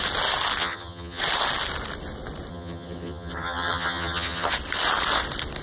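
Footsteps crunching through dry leaf litter and twigs, in bunches of steps with a short pause a little before halfway.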